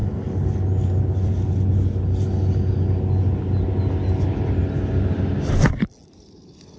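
A steady motor drone: a low hum with several steady tones above it. About five and a half seconds in it ends with a sharp knock and drops away abruptly.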